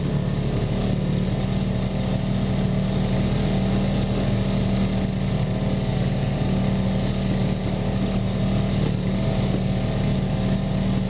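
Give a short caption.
Side-by-side UTV's engine running steadily at trail speed, heard from on board the vehicle, a constant engine drone with no revving or breaks.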